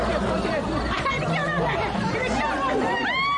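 Several people talking over one another, with a dog barking. A long held note begins near the end.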